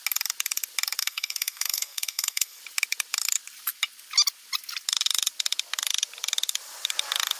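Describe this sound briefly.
Hatchet chopping a cedar pole.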